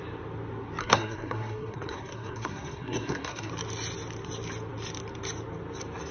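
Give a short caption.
Cardboard watch-box parts and a plastic bag being handled: scattered taps, scrapes and crinkles, with a few sharper knocks, over a steady low hum.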